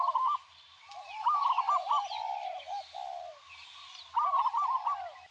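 A bird calling in several short warbling phrases that rise and fall in pitch, over a faint steady outdoor hiss.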